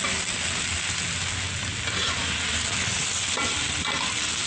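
Pak choy stir-frying in a wok: a steady oily sizzle, with a few light clicks of the spatula against the pan as the vegetables are turned.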